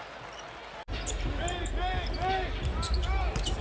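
Televised basketball game sound: a ball bouncing on the hardwood court under arena noise, with a voice. About a second in, the sound drops out for an instant at an edit between clips.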